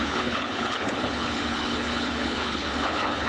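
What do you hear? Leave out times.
Two hydraulic excavators, a Kobelco and a Hitachi, running steadily, their diesel engines and hydraulics working as the buckets dig into a soil pile, with scraping, crunching and occasional sharp cracks.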